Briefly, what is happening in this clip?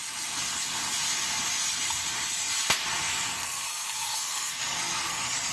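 Oxy-fuel cutting torch hissing steadily as it cuts the steel teeth off a wheel loader bucket, with a few sharp pops and crackles from the molten metal.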